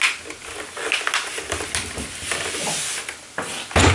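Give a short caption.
Clothes iron and fabric being handled on an ironing board: a few light knocks and clicks.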